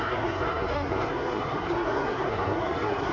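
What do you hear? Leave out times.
Articulated tram heard from inside the passenger saloon, running along its track.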